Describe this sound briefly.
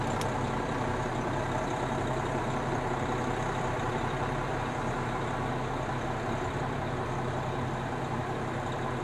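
Aerial ladder fire truck's diesel engine running steadily at low speed as the truck is driven slowly, a constant low drone.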